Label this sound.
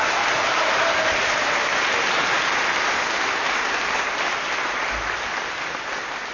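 audience applause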